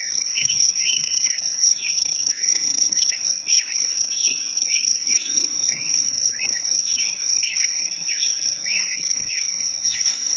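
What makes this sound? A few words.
insects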